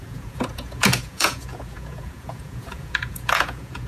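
A handful of sharp clicks and taps as bulky fabric is maneuvered under a sewing machine's presser foot. The loudest come between one and one and a half seconds in and again about three and a half seconds in. The machine itself is not stitching.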